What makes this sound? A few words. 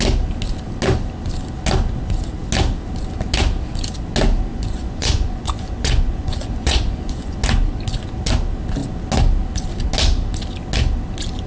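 trading cards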